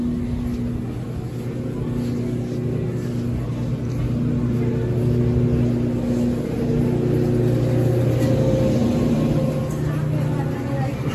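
A person humming a tune to themselves: low held notes that change pitch every second or two, over faint supermarket background noise.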